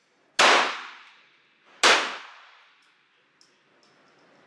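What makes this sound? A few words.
pistol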